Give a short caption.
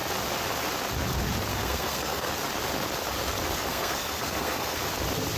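Heavy rain falling steadily on an umbrella and the ground around it, with a few brief low rumbles.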